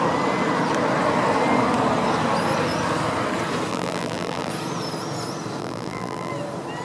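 Steady rushing background noise that slowly fades, with a few faint, short high chirps above it.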